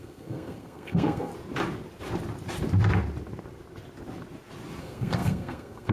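Wooden cupboard doors with metal bar handles being handled and opened: a series of knocks and clunks, the loudest near the end.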